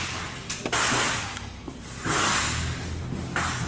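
Short bursts of air hissing, about one a second, each starting sharply and dying away within about a second.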